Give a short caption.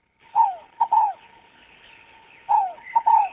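Scaled dove (rolinha fogo-apagou) calling.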